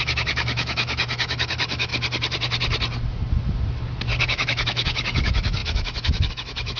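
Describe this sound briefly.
Horseweed spindle spun between the palms on a palm-branch fireboard in a hand drill: a dry, fast, rhythmic rubbing of wood on wood as the spindle grinds out hot dust toward an ember.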